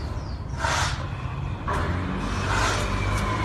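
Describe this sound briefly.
A motor vehicle running somewhere near.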